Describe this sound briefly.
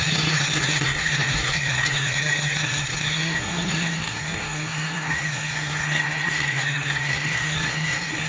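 Quadcopter's electric motors and propellers humming steadily, heard from a camera on the craft itself.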